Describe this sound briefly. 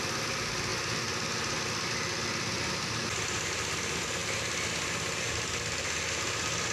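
Steady hiss of a gravity-feed spray gun spraying paint, over the running hum of an air compressor.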